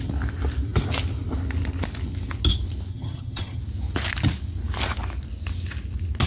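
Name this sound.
knocks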